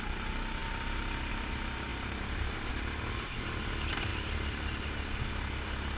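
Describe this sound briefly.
Go-kart's motor running hard through laps, its pitch rising and falling again and again as it slows for corners and speeds back up.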